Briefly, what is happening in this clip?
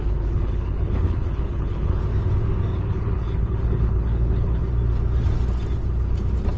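Heavy truck driving at road speed, heard inside the cab: the diesel engine and tyre and road noise run steadily, mostly low in pitch.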